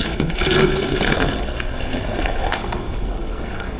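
Freshly made pecan milk being poured into a container. The pitch of the filling rises over the first few seconds and ends in a sharp tap about three seconds in.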